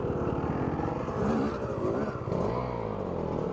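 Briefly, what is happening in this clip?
Yamaha YZ250 two-stroke dirt bike engine ridden under load, its pitch climbing and dropping again and again as the rider accelerates, shifts and eases off, with clattering from the loose gravel track.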